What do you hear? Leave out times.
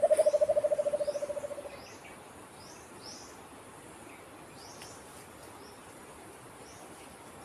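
A dove hooting, the alimukon that is being trapped here.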